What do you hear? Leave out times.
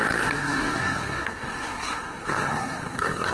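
Motorcycle engines running and revving, growing louder.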